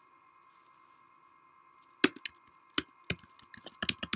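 Typing on a computer keyboard: a quick, irregular run of sharp key clicks starting about halfway through, over a faint steady electrical hum.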